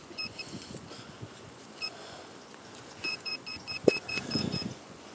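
Handheld metal-detecting pinpointer beeping: a few single high beeps, then a quick run of about six beeps a second as it closes in on a coin in the loosened dirt. Hands scrape the soil, with one knock about four seconds in.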